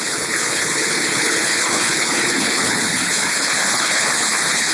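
Heavy rain pouring down on pavement and puddles in a thunderstorm downpour, a steady, even hiss.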